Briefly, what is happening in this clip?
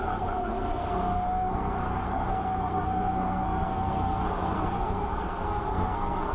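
Rental go-kart engine running at racing speed, heard onboard over steady wind noise.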